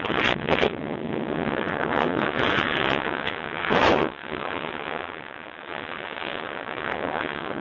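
Wind rushing and buffeting against the microphone at an open window of a moving car, a loud, uneven roar with a stronger gust about halfway through.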